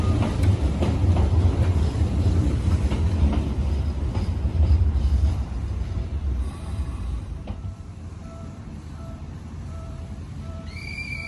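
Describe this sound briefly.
Electric commuter train pulling into a station: its rumble and the clicking of its wheels build up, are loudest as it runs along the platform.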